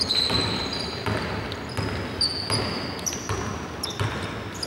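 Basketball dribbled on a hardwood court, a bounce about every 0.7 s, with short high sneaker squeaks on the floor in between.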